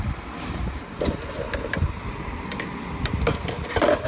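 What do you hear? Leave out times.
Honda Odyssey fuel pump assembly being worked loose and lifted out of the fuel tank opening: scattered light plastic clicks and rattles.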